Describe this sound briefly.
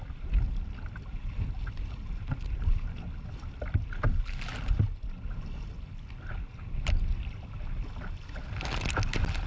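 Sea kayak surfing downwind through choppy waves: water splashes and slaps against the hull in irregular sudden bursts, over a steady rumble of wind on the microphone.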